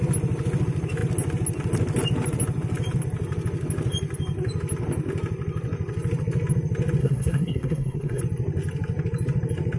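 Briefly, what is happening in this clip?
Motorcycle engine running while riding a rough dirt trail.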